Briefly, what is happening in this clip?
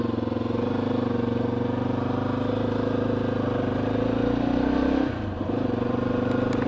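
Yamaha XT250's single-cylinder four-stroke engine running steadily while the motorcycle is ridden along a road.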